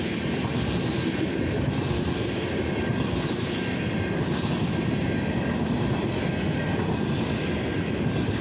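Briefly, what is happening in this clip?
Norfolk Southern manifest freight train's tank cars and covered hoppers rolling past at a steady speed: a continuous, loud rumble and rattle of steel wheels on the rails.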